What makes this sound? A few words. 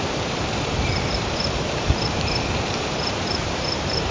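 insect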